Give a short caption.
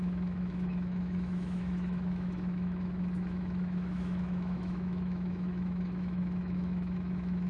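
Scania OmniCity bus's diesel engine running steadily, heard from inside the passenger saloon: a constant low hum that holds one pitch throughout.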